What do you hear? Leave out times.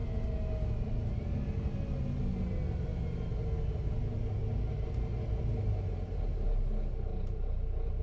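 Volvo B9 bus engine and drivetrain heard from inside the saloon while under way, a steady low drone that shifts in pitch as the bus pulls and changes gear.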